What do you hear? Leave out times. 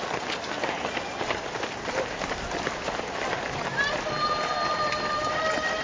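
Running footfalls of a large crowd of marathon runners on the road, a steady patter.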